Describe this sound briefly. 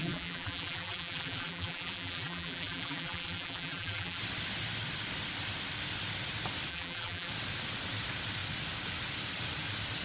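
Compressed air blowing steadily from an air nozzle.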